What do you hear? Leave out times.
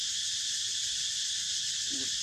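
Loud, steady chorus of insects, a continuous high buzz with no breaks.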